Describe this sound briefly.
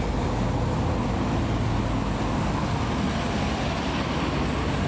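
Diesel engine of a heavily loaded Mitsubishi Fuso tandem-axle truck straining as it crawls uphill carrying concrete U-ditch segments.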